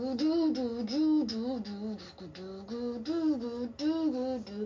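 A high voice singing a tune with no clear words, the pitch stepping up and down from note to note. It breaks off briefly about two and a half seconds in.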